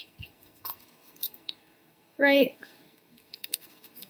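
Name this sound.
adhesive tape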